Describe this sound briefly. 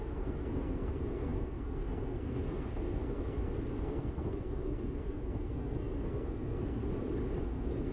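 Wind rushing loudly and steadily over the microphone of a camera on a racing bicycle at speed.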